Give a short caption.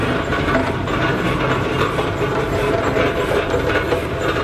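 Aveling & Porter steam road roller on the move: its steam engine chuffing and its gearing and steering chain clanking in a steady run.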